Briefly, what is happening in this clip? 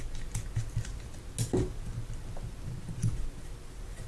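Light metallic clicking and scraping of a small screwdriver and small metal parts as the line roller is taken off a spinning reel's bail arm. There are scattered small clicks, a few sharper ticks and a brief rustle.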